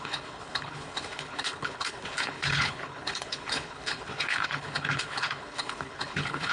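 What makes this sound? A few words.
screwdriver on plastic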